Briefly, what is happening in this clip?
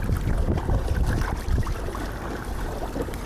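Wind buffeting the microphone in uneven gusts, with water noise from a small rowing boat underneath.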